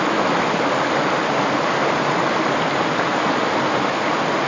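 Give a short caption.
Mountain stream rushing over rocks and small cascades, a steady, even sound of running water.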